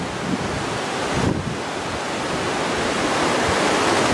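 Muddy floodwater of a flooded desert wadi rushing fast past a concrete bridge, a steady noisy rush that grows a little louder near the end, with wind buffeting the microphone.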